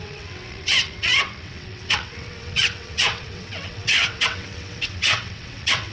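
A boy's loud smacking kisses, about ten in quick, uneven succession. They sound over the steady hiss and low hum of an unrestored early-1930s film soundtrack.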